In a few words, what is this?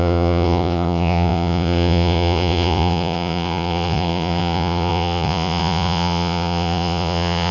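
motorcycle engine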